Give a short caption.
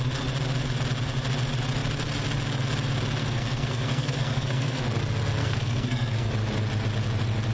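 Multirotor drone's motors and propellers humming steadily with a buzz.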